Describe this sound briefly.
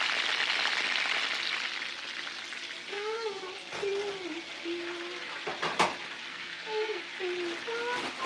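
Chicken frying in hot oil in a skillet, a steady sizzle.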